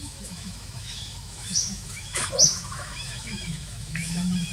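Short, high-pitched chirping calls, three of them spread over the second half, over a steady forest background, with one sharp click in the middle.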